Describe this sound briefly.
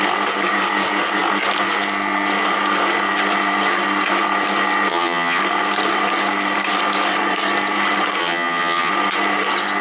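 Electric stand mixer running steadily as its dough hook kneads croissant dough in a steel bowl, a constant motor hum with frequent small clicks and knocks.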